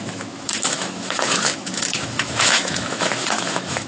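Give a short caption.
Plastic bag crinkling as it is squeezed and shaken to pour fine mixed-bed deionization resin beads into a refillable DI filter cartridge, with many irregular crackles. The resin is slow to come out of the bag.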